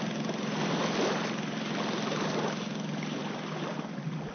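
Electric trolling motor on a kayak running with a steady low hum over a rush of water noise, fading out near the end.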